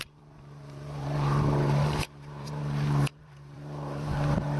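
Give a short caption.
A steady engine drone that swells louder, breaking off abruptly a few times, with light knife taps on a wooden chopping board.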